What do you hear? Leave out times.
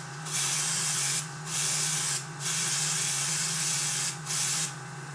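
Airbrush spraying paint, a steady hiss of air broken by about eight short pauses where the trigger is let off.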